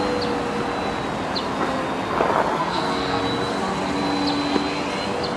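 Radio-controlled Yak-55 aerobatic model airplane flying overhead, its motor and propeller droning at a distance. The pitch dips for a while about halfway, then picks up again.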